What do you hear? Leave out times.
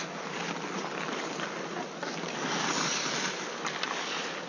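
Hockey skates scraping and carving across outdoor rink ice, a steady hiss.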